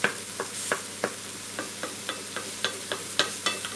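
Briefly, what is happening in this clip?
Omelette mixture of egg, milk, mushrooms and onion sizzling steadily in a frying pan as it begins to set.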